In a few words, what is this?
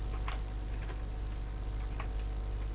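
keyboard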